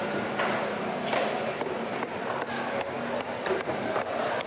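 Irregular sharp knocks of a knife on a wooden chopping block as fish is cut, over a steady background din.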